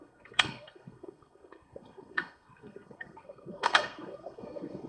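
Three sharp, separate clicks about a second and a half apart, the last one the loudest, about four seconds in, over faint room noise.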